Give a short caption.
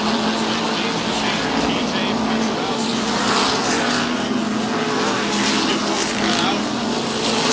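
A pack of SST modified race cars lapping an asphalt oval, their engines running hard together in a steady drone.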